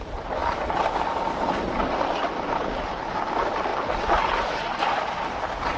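Skis scraping and hissing over hard-packed snow and ice, with wind rumbling on the microphone.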